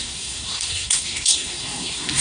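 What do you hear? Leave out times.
A dog sniffing and snuffling at scraps on the ground close to the microphone: scattered short sniffs and clicks.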